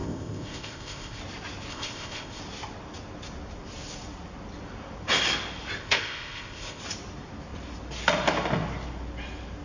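Workshop handling noise around a strut in a spring compressor: two short loud bursts of knocking and clatter, about five and eight seconds in, with a sharp click just after the first.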